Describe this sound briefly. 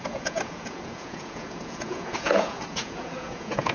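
Light metallic clicks from engine parts being handled.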